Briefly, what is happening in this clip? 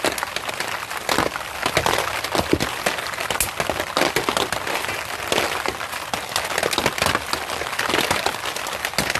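Small wood-burning twig camp stove fire crackling.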